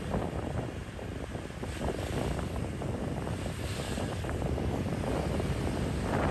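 Wind buffeting the microphone over the steady rumble of a vehicle riding along a street.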